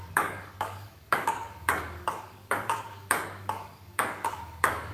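Table tennis rally: the celluloid-style ball clicking off bats and the table in a steady back-and-forth, about two to three hits a second, each with a short ping.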